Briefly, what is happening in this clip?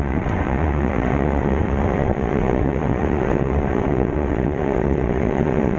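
Wind buffeting the microphone over a steady low rumble of riding along a road.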